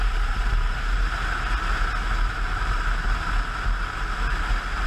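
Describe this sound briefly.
Motorcycle cruising at steady highway speed: an even engine drone mixed with the rush of wind past the bike-mounted camera, holding level without change.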